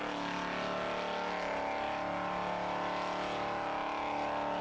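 Formula Offroad buggy's engine held at high revs under full load as the car climbs a steep sand hill; a steady, even pitch.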